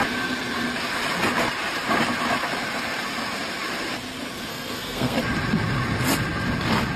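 Belt-driven plastic crusher (granulator) running steadily, with irregular sharp clacks as hard plastic pieces are chopped into flakes.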